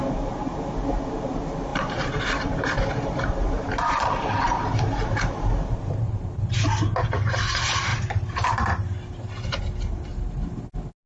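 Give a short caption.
Ribbon being handled on a plastic bow maker and pulled from a spool: rustling and crinkling with scattered light taps and clicks.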